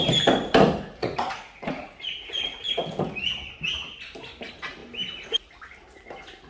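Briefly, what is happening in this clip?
A flock of ducklings peeping: many short, high chirps overlapping.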